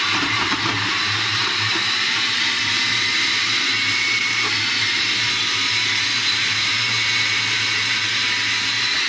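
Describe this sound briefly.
Sencor Nutri Blend 1000 W personal blender grinding spinach and nuts into a paste: a few clicks as the cup is seated.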